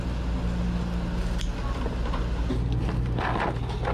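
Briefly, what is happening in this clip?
A steady low mechanical hum from kitchen equipment.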